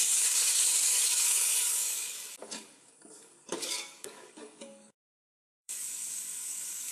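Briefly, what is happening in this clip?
Sliced onions sizzling as they fry in hot oil in an aluminium pot, with a steel ladle scraping and clinking against the pot as they are stirred.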